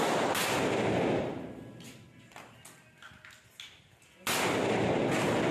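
M4 carbine in 5.56×45mm fired in single shots a few seconds apart, three shots, each cracking sharply and trailing off in a long echo.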